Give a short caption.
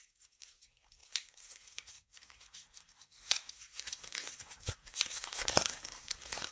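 A crumpled sheet of paper being unfolded and smoothed out by hand, crinkling and crackling.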